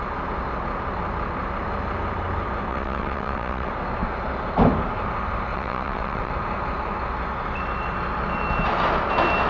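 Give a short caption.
Steady low rumble of street traffic.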